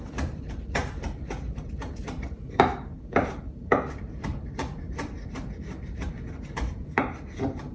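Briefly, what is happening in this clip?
Chef's knife mincing fresh Thai and Italian basil on a wooden cutting board.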